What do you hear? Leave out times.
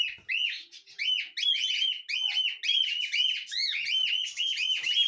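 Cockatiels calling.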